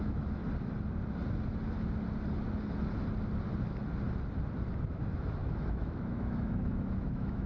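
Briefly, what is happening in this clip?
ATV engine running at a steady pace under way, its note shifting up a little a couple of times, with heavy wind buffeting on the microphone.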